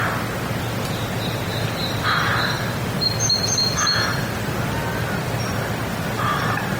Tyneham, UK - Jackdaws, Rooks and Crows
Walking down to Warbarrow bay, with the sounds of the valley and the sea waves breaking in the background. Sony M10.
Wareham, UK, December 2016